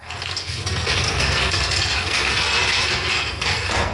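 Steel floor jack rolled across a concrete floor, its wheels and frame rattling steadily for about four seconds before fading out.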